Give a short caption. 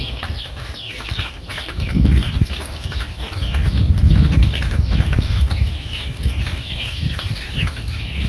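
A flock of baby chicks and ducklings peeping constantly, a dense chorus of short high chirps.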